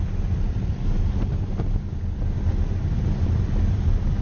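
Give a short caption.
Inside a car's cabin at highway speed: a steady, loud low drone of road and engine noise, with wind buffeting the microphone.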